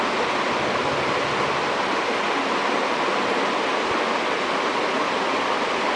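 Steady, even hiss of background noise with no distinct events standing out.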